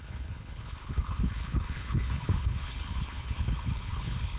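Kubota tractor engine running as it works through brush, with irregular low thumps and knocks.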